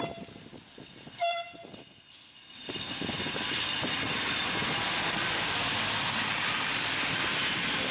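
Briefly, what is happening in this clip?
Two short horn blasts from a five-car ALn 668.3100 diesel railcar set, three railcars hauling a pair that includes a broken-down unit.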